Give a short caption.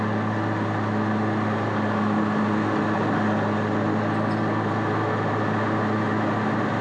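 Bad Boy ZT Elite zero-turn mower's engine running steadily under mowing load, a constant drone.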